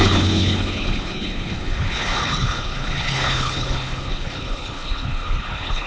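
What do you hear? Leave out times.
Wind and road rumble from a bicycle ride on a paved road.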